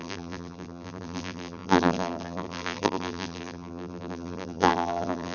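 Tennis rally: rackets striking the ball in sharp cracks every second or two, with a player's short grunt on two of the shots.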